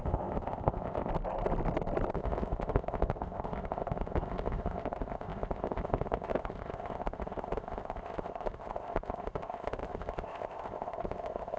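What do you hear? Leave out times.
Steady rumble of a bicycle rolling over gravel and packed dirt, tyre noise mixed with wind on the microphone.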